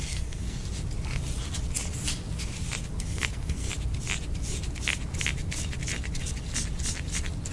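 Metal soft-tissue scraper drawn again and again across the skin of a back, a quick run of short, hissy scraping strokes about two a second. It is instrument-assisted scraping meant to pull apart adhesions. A steady low hum runs underneath.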